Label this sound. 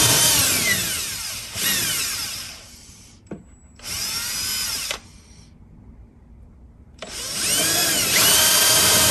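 power drill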